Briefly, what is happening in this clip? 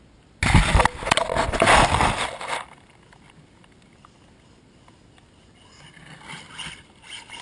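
Losi Mini 8ight RC buggy driving with the camera on board.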